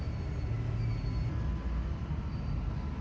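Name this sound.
background rumble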